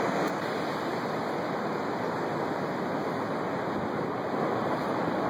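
Steady wash of ocean surf, an even rushing noise with no distinct events.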